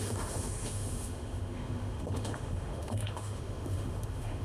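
A utensil stirring and scraping thick, sticky ube maja blanca against a metal pot, with scattered short scrapes and clicks, the loudest cluster about three seconds in.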